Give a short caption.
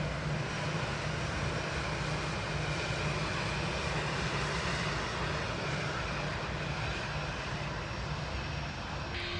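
Jet engines of an Airbus A320-214 running at taxi power, a steady low hum.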